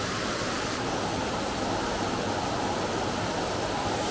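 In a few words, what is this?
stream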